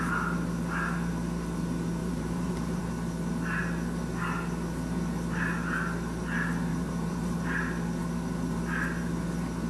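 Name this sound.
animal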